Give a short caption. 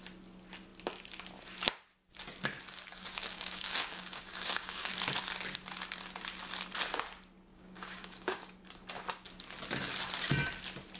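Packing wrap crinkling and crumpling as it is pulled off small parts by hand, with scattered small clicks and knocks.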